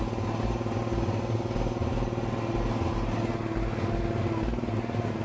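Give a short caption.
An off-road 4x4's engine running steadily while the vehicle drives along a dirt trail, heard with a continuous hiss of wind and road noise.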